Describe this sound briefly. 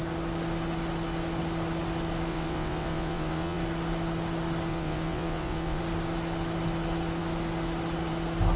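Steady electrical hum with two strong tones, typical of a small electric device running, with a few faint soft knocks here and there.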